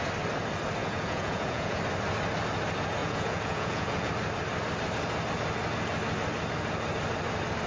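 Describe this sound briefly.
Heavy truck engine running steadily, with a constant low rumble and noise and no sharp events.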